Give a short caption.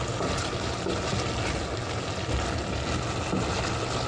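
Diced beetroot curry sizzling and steaming in a stainless steel saucepan, its cooking water boiled down, while a wooden spoon stirs it with scattered scrapes and knocks against the pan.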